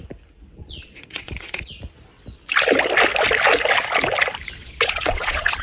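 A hand splashing and sweeping through water in a plastic tub. It starts loudly a little before halfway in, dips briefly, then goes on. Before it, a few short falling chirps.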